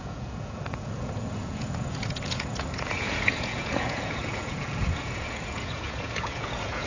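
Wind blowing on the microphone over rippling lake water, with a thin high insect buzz that fades out about six seconds in. A few small clicks and taps come from about two seconds on.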